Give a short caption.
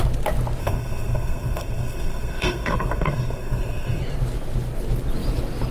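Plastic yogurt tub being handled and its lid worked open: scattered clicks and knocks of plastic.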